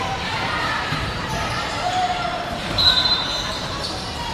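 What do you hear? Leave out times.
Busy indoor basketball stadium: indistinct chatter of many voices and basketballs bouncing on the hardwood floor, echoing in the large hall.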